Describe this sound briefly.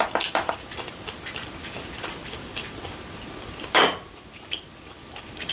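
Spoon clinking and scraping on a plate as food is scooped, with close-up chewing of lettuce and raw fish. The sound is a run of scattered clicks.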